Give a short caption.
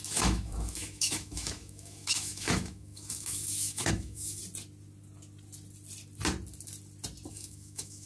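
Green slime squished, stretched and poked by hand on a stone counter, giving irregular sticky crackles and popping clicks, with a few louder pops. A steady low hum runs underneath.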